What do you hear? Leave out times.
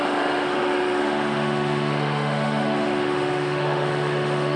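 A livestock barn's misting cooling system running.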